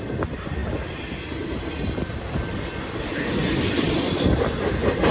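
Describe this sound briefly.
Freight train of tank cars and flatcars passing close by: a steady rumble and clatter of steel wheels on the rails, rising and falling in waves as the cars roll past.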